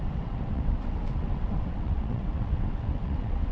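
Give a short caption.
Tokyo Metro 10000 series train's Mitsubishi IGBT VVVF inverter and traction motors whining as the train accelerates in high-acceleration mode.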